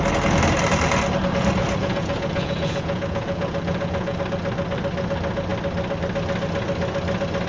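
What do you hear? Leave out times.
Isuzu Cubic city bus's V8 diesel engine heard from inside the cabin.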